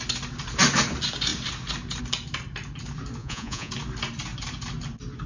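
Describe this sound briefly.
Dense, irregular clicking like fast typing over a steady low hum. A few louder plastic knocks and rustles come as the toy gel blaster is handled and shifted from shoulder to shoulder.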